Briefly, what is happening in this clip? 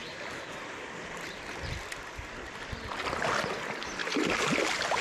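Shallow spring creek rushing steadily.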